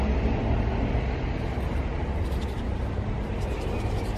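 Wind buffeting the microphone outdoors: a steady, uneven low rumble.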